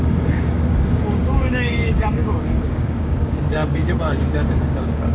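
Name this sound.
laughter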